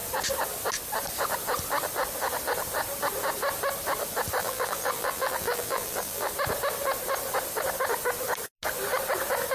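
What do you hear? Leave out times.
Guinea pigs calling.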